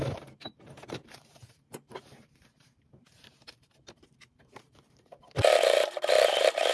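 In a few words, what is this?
sewing machine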